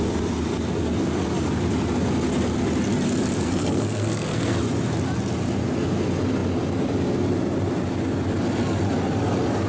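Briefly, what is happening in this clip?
A field of dirt late model race cars with GM 602 crate V8 engines circling the track at slow pace speed, lining up two by two for a restart. Their blended engine drone is steady, with the pitch rising and falling slowly as cars pass.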